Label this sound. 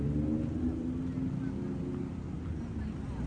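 motor scooter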